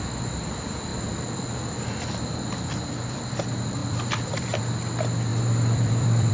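Refrigeration condensing unit running with a steady low electrical hum that swells louder near the end, over a steady high insect trill. A few light clicks of handling come in the middle.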